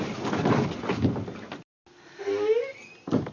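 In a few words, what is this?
pedal boat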